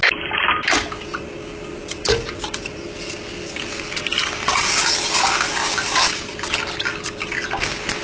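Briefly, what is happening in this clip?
Long acrylic fingernails rubbing and crinkling through a steel wool scouring pad.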